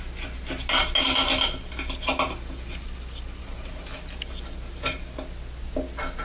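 Knife and fork cutting a pork chop on a plate: a quick run of metal scraping and clinking against the plate about half a second in, then a few scattered clinks.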